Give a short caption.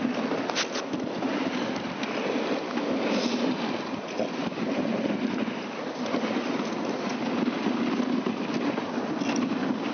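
Dog sled moving over snow: a steady scraping rumble from the runners, with a few sharp clicks and rattles from the sled.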